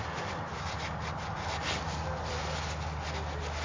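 Paper towel rubbing and rustling as a gloved hand wipes the rim of an oil filter housing clean, in irregular strokes. A steady low hum runs underneath.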